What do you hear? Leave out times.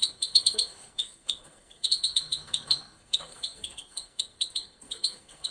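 Female goldfinch giving its repeated 'pat pat' call, used to stir a male to sing.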